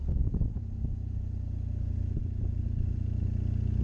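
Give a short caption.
BMW R1200GS flat-twin (boxer) engine running under way on a winding mountain road, its pitch rising and falling with the throttle through the bends. Wind rushes and buffets on the helmet-mounted microphone, with occasional knocks.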